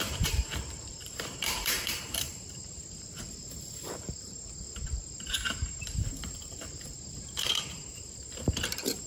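Wire being twisted and tied onto a steel fence post and hog panel, giving scattered metallic clicks and scrapes, a cluster about two seconds in and more near the end, over a faint steady high-pitched tone.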